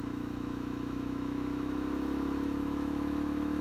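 Suzuki DRZ400SM supermoto's single-cylinder four-stroke engine running steadily as the bike is ridden, its note rising slightly and getting a little louder in the second half as the bike speeds up.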